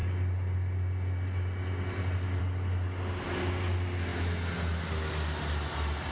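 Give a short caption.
A regional diesel multiple unit passes on the near track with a loud low engine drone, over rail and wheel noise.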